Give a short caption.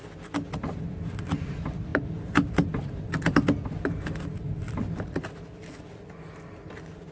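Spoon knife made from a spanner's sharpened ring end carving into a wooden board: a run of irregular sharp scrapes and clicks as wood chips are cut.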